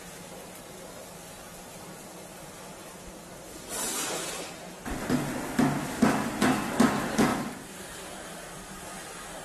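Steady hum of popcorn production-line machinery in a factory hall. About three and a half seconds in there is a short hiss, then a quick run of about seven loud knocks over two and a half seconds.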